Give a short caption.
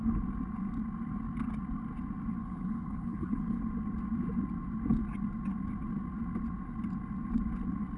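Rigid inflatable boat's engine running under way, with water and wind rush.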